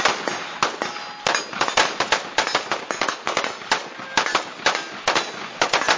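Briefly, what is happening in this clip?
Rifle fire from several shooters.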